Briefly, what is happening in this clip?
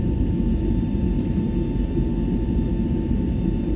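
Airliner cabin noise during the climb after takeoff: the engines and airflow make a steady low roar, with a faint steady whine above it.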